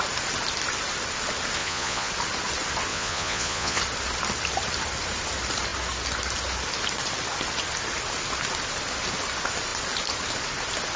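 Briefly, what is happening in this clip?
Steady rain falling on glazed Korean earthenware onggi jars and their lids, an even hiss of rain with many single drops ticking sharply on the pottery.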